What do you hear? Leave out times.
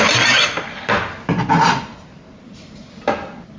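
A spoon and dishes clinking and knocking against a small ceramic bowl.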